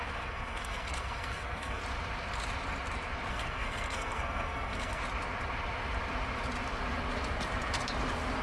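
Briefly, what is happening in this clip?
DR class 118 diesel-hydraulic locomotive hauling a freight train, its engine running steadily and growing slowly louder as it approaches.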